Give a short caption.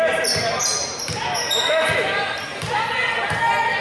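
A basketball bouncing and dribbling on a hardwood gym floor, with players' and spectators' voices echoing through the large hall.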